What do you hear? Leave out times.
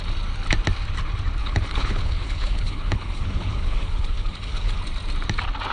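Downhill mountain bike running fast down a rough trail: wind buffeting the action camera's microphone, tyre noise, and sharp rattling knocks as the bike hits bumps.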